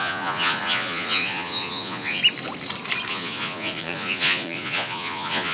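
A brood of domestic ducklings peeping: many high, thin calls scattered and overlapping.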